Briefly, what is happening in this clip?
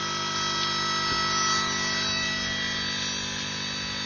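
Steady electrical buzz with many overtones from a CRT television showing test patterns from a MeraTronik K950 TV service pattern generator, broken by five sharp clicks of the generator's slide switches.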